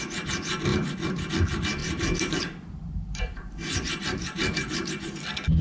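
Hand file rasping across the steel shoulders of a Damascus knife's ricasso, riding on a carbide file guide: two faint runs of quick strokes with a short pause about halfway. A low steady hum comes in near the end.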